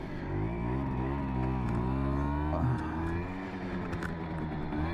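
Simson moped's two-stroke engine under way, its revs climbing and dropping several times as it pulls away and changes gear.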